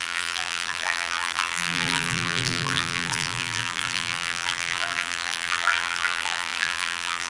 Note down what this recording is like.
A small waterstream in an abandoned iron mine and far reverberation of our discussions.